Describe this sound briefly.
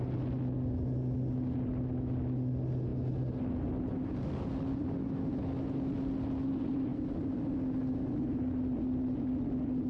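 Radio-control airplane's engine and propeller in flight, heard close up from the on-board camera, with wind rushing over the microphone.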